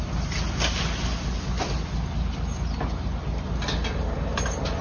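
Truck engine idling with a steady low rumble, with a few light metallic clinks from the elephants' chains on the truck bed.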